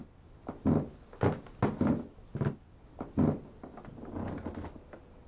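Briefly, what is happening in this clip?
Footsteps thudding on an indoor floor as a person moves down a hallway: about nine heavy, unevenly spaced steps.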